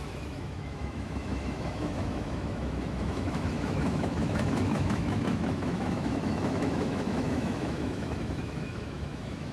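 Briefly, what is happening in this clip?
Slow-moving mixed freight train's cars rolling past close by: a steady rumble and clatter of steel wheels on the rails. It swells and eases several times as the cars go by.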